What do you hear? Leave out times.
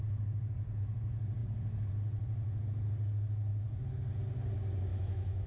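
A diesel locomotive hauling a passenger train passes at speed with a heavy engine rumble.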